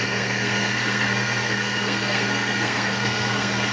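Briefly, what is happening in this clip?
Countertop electric blender running steadily at one speed, a low hum under a loud whir, as it blends a thin liquid batter of orange juice, oil, sugar and eggs.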